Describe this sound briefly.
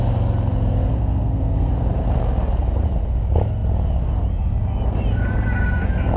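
Harley-Davidson touring motorcycle's V-twin engine running on the road under heavy wind rumble.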